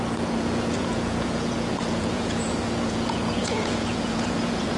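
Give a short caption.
Distant tennis play on outdoor hard courts.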